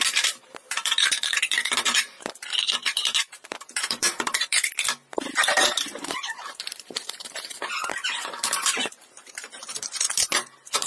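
Scissors cutting through a thin metal drink can: irregular bursts of snipping, crinkling and clinking of the can metal, with short pauses between cuts.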